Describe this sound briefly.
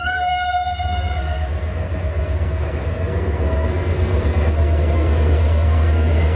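CFR diesel locomotive 64-1264-2 hauling a passenger train past at low speed, its engine giving a deep steady rumble.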